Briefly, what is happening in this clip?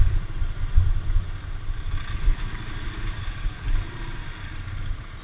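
Motorcycle running while riding, its engine under a heavy, uneven wind rumble on the bike-mounted camera's microphone.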